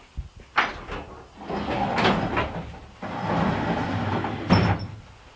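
Garage door being unlatched and opened: a sharp click of the latch about half a second in, then two stretches of rattling as the door moves up, ending with a knock as it comes to rest open.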